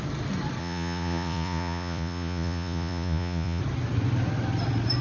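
Street traffic noise with an engine running steadily close by, a low pulsing rumble. A faint thin tone sounds briefly about a second in.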